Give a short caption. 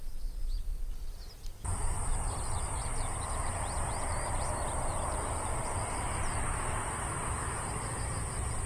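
Boeing 737-800 airliner's CFM56-7B turbofan engines on final approach, a steady jet rumble growing louder as the plane comes in to land. An engine whine slides down in pitch as it passes close by.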